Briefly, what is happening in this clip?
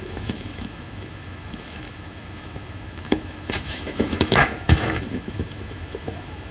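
Steel tweezers clicking and tapping against a mechanical watch movement's small metal parts: a few light, scattered clicks.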